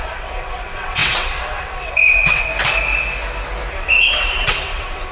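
Sharp slaps of a volleyball being hit, four times, with two short referee whistle blasts, the first about two seconds in and the second a couple of seconds later.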